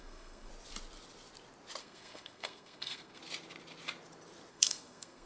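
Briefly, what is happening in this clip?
Kitchen handling noises as measuring spoons and a vanilla bottle are picked up and set down on the counter.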